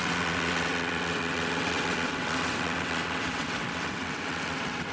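A small boat's motor running steadily while under way, with a steady rushing noise over it.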